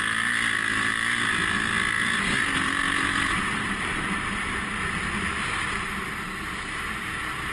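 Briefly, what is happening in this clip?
Dirt bike engine revving up and down while riding off-road.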